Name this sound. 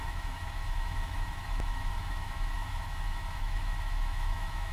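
car engine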